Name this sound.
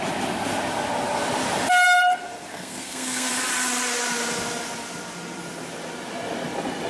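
train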